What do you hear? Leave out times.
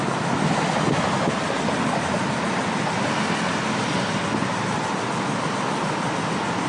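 Dense rush-hour road traffic on a busy multi-lane road heard from above, a continuous mix of engines and tyres.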